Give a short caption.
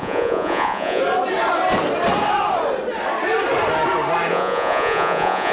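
Ringside crowd at an amateur boxing bout shouting and calling out, many voices overlapping.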